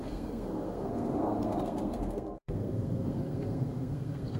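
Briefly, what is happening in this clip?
Outdoor street ambience.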